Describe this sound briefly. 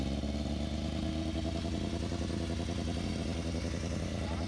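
Sportbike engine idling steadily.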